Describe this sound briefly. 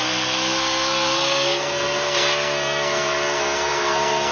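Ford pickup truck's engine running steadily.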